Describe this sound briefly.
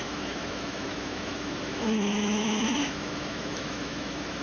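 Sphynx cat snoring in its sleep.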